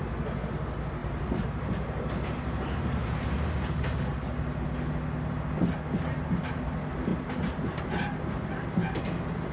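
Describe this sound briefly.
Moka Railway diesel railcar running along the line.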